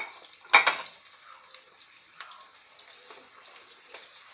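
Halved garlic cloves frying in hot oil, a steady high sizzle, with two loud clatters near the start as the pan is stirred.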